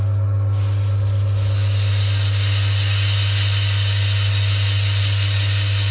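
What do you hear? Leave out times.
Electric motor of an oil friction-test stand switching on and running with a loud, steady hum.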